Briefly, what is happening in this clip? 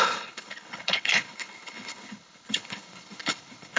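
A person lets out one breathy sigh.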